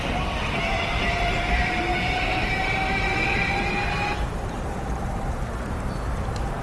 Zeitiger Nachmittag nahe dem Stadtzentrum Schkeuditz. Vögel, Mülltonnen, Flugzeug, Autos, Straßenbahn, Menschen, Blutooth-Beschallung etc.
Aufgenommen während eines Soundwalks im Rahmen eines Workshops zur Einführung in die Klangökologie am 12.Februar 2018 mit Lea Skubella und Maxi Scheibner.
Zoom H4n + Røde NT5.